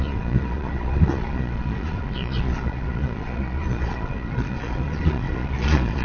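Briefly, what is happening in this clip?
Union Pacific intermodal freight train's stack cars rolling slowly past.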